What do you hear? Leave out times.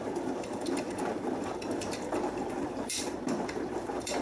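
Beko WMB81445L washing machine drum tumbling a wet load in the wash stage before heating: steady churning of laundry in the turning drum, with frequent sharp clicks.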